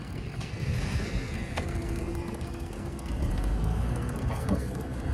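Road traffic passing: a steady low rumble that swells for a moment about three seconds in.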